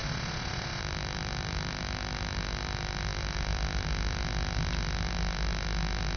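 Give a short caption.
Steady electrical hum and hiss of the recording equipment, with a constant high-pitched whine and a low rumble underneath; no distinct sound events stand out.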